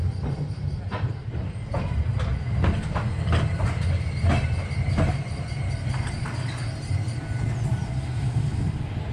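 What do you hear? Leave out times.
Vintage double-deck electric tram running along street track: a steady rumble of wheels on rail, with irregular clicks and knocks over the rail joints.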